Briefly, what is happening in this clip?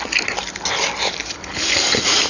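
A person slurping and chewing instant ramyeon noodles coated in melted cheese.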